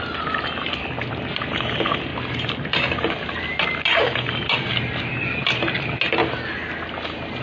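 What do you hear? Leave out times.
A spoon stirring a thick tomato-sauce stew in an aluminium pot, clinking and scraping against the pot many times over the steady bubbling of the simmering sauce.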